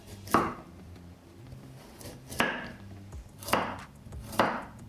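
Kitchen knife slicing through raw carrot and striking a wooden cutting board: four separate chops at uneven intervals.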